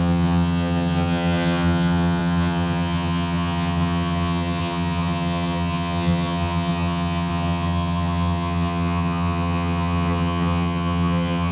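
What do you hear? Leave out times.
An engine running steadily at an even speed.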